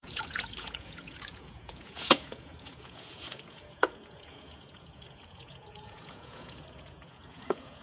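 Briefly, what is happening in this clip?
Several kittens lapping water from plastic tubs: faint wet lapping broken by a few sharp clicks.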